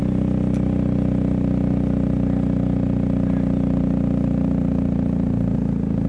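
An engine running at a steady speed, giving a low, even drone.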